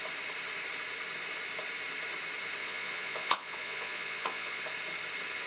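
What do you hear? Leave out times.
Metal-turning lathe running with a steady gear whine while a cutter forms a 60-degree valve-seat chamfer on a small high-tensile steel valve, with a few brief rasping bursts as the tool cuts.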